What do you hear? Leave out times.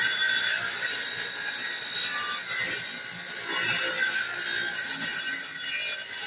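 Circular table saw running and ripping a thin reclaimed pine crate board: a steady high-pitched whine whose pitch sags slightly now and then as the wood loads the blade.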